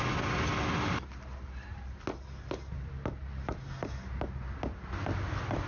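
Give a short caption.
Roadworks noise in several abrupt cuts: construction vehicles and traffic running steadily.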